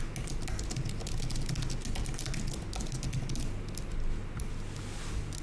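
Typing on a computer keyboard: a fast run of faint key clicks that thins out after about four seconds.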